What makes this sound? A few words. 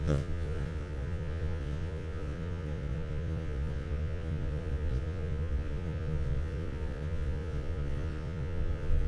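hum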